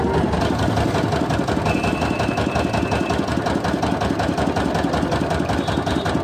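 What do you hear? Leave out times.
The engine of a street sugarcane juice crusher running steadily, with a rapid, even chugging beat.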